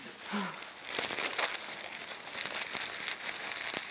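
Paper gift wrapping crinkling and rustling as a small present is unwrapped by hand, with a brief voice about half a second in.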